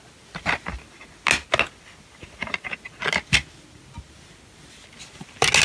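Plastic clicks and small rattles from handling a DVD case: two sharp clicks about a second in, scattered light taps, and a denser clatter near the end.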